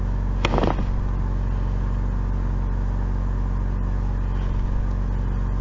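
Steady low background hum, even and unchanging, with one brief short sound just under a second in.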